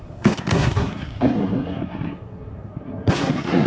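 A 3-inch Italian aerial firework shell: a sharp bang about half a second in, as the lift charge throws it from the mortar tube, with echoing reports after it. About three seconds later comes a second loud bang as the shell bursts, trailing a long echo.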